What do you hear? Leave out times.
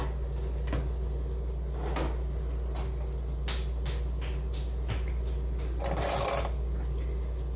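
A cooking spoon knocking and scraping against a stainless steel pot as the food is stirred.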